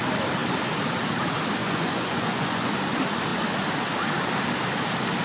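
Steady, even rushing of water from Geneva's Jet d'Eau fountain, its tall jet falling back into the lake.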